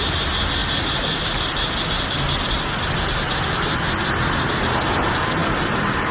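Steady rushing outdoor noise with a low rumble underneath, even throughout, with no distinct single sound standing out.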